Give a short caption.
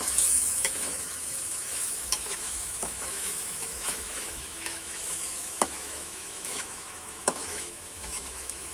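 Chicken and spring onion stir-frying in a hot wok: a steady sizzle that slowly fades.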